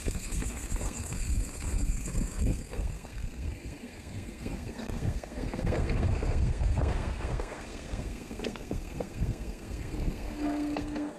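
Mountain bike ridden over a sandy dirt trail: wind buffeting the bike-mounted action-camera microphone over the tyres rolling on the trail, with scattered rattles and knocks from bumps. A brief steady squeal sounds near the end.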